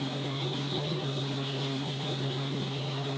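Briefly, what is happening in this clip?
Small helicopter in flight heard from inside the cabin: the engine and rotors make a steady, unbroken drone, with a strong low hum and a thin high whine above it.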